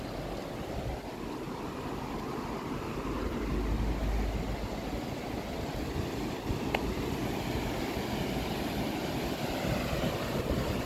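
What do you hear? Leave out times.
Road traffic.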